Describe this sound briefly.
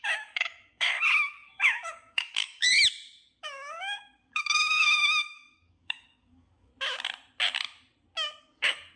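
Pet rose-ringed parakeet (desi parrot) calling and chattering.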